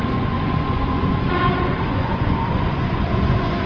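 Electric commuter train running slowly past a platform: a steady rolling noise with a constant whine from the traction equipment. A short horn toot comes about a second in.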